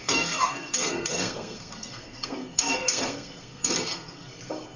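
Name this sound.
wok stirring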